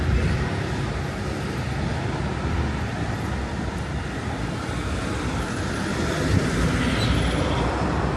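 Steady street traffic noise from cars passing on a nearby road, with a single short knock about six and a half seconds in.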